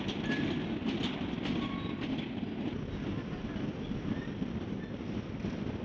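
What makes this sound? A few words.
freight train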